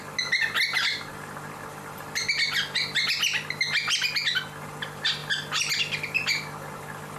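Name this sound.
cockatiel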